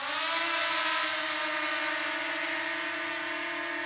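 Small DJI quadcopter drone's propellers whining overhead as it flies and hovers. The pitch dips briefly at the start, then rises and holds steady, getting louder over the first half second.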